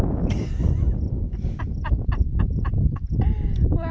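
Wind buffeting the microphone throughout, with a woman's laughter in a quick run of short bursts about two seconds in.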